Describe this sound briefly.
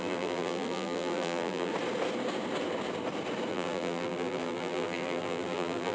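Loaded container wagons of a Freightliner intermodal freight train rolling past at speed: a steady, loud rumble and rattle of wheels on rail.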